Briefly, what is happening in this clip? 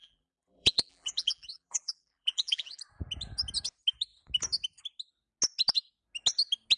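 European goldfinch twittering: a fast, almost unbroken run of high chirps and trills.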